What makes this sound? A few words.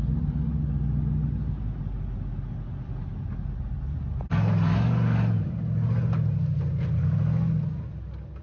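buggy engine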